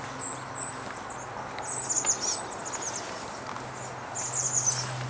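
Small songbirds singing and calling: short, very high-pitched trilled phrases about every two seconds, over a faint low steady hum.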